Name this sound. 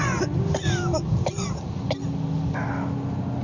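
cough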